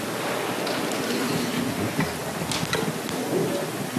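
A congregation getting to its feet and moving together to join hands: rustling clothes and shuffling feet, with a few light knocks, the sharpest a little over three seconds in.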